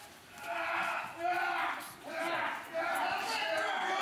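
A man's long, drawn-out cries in several bouts, starting about half a second in and running on through the rest.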